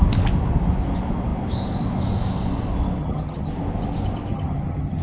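Steady high-pitched insect drone over low wind rumble on the microphone, with a faint, higher buzz for about a second and a half near the middle.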